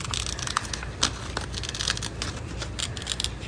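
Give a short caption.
Small scissors cutting through magazine paper.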